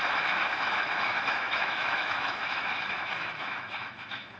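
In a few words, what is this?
applause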